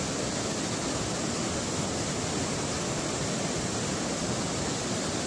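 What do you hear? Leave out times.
Rapids and a large waterfall in flood.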